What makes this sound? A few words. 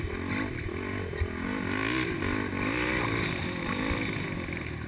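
ATV engine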